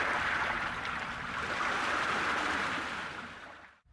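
Sea water washing against the shore and pier pilings: a steady hiss that swells and then fades out near the end.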